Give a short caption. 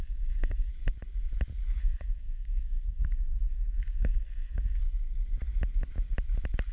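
Skiing downhill: a steady low wind rumble on the microphone, with many irregular clicks and knocks as the skis run over the snow.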